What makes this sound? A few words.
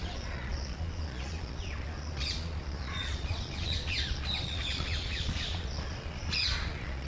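bird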